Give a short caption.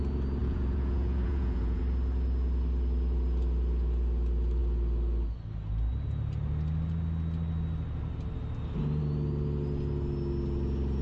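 Cummins ISX diesel in a Kenworth W900L pulling steadily under load, heard inside the cab, with a high whine above it that rises and falls.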